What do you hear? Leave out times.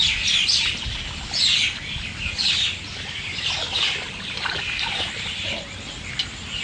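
Shallow floodwater splashing and sloshing as a person wades through it and scoops and pours water with his hands, a dense run of irregular short splashes.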